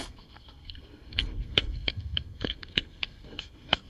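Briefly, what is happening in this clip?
Gloved hands crumbling a clod of field soil.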